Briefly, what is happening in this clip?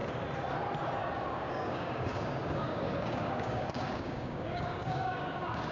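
Indistinct voices of volleyball players calling and talking in a large gym, with repeated sharp smacks of the volleyball being hit and bouncing on the hardwood floor.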